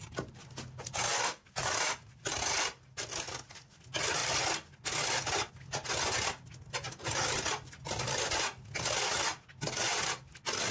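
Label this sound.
scraping, small engine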